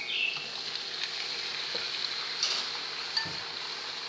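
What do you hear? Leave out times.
Marinated chicken pieces tipped into hot oil and fried garlic in a frying pan, sizzling steadily, with a few sharp clicks of chopsticks on the bowl and pan.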